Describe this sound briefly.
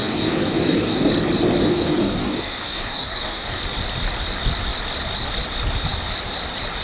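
Outdoor riverside ambience.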